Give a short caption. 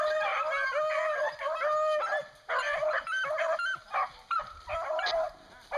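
A pack of beagles baying on a rabbit's track.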